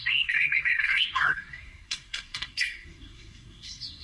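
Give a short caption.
White-rumped shama singing in four bursts of rich, rapid whistled phrases, many notes sliding downward, with sharp clicking tack notes between the phrases.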